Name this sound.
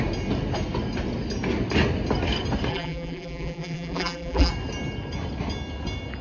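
train carriage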